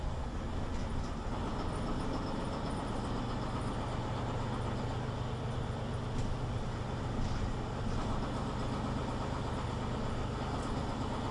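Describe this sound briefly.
Mercedes-Benz Citaro C2 city bus running in service.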